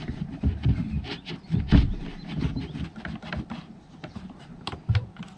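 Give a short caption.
One-handed quick-release bar clamps being worked on glued tongue-and-groove boards: a run of irregular small clicks and clacks as the trigger handles are squeezed and the clamps are set in place.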